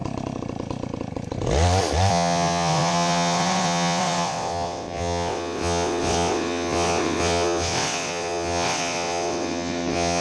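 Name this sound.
chainsaw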